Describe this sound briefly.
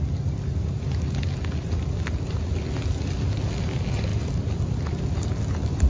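Wind buffeting an outdoor microphone as a steady low rumble.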